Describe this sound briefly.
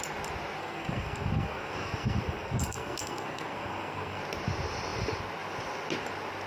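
Light clicks and taps of a rebuildable vape tank's glass tube and metal parts being handled and fitted together.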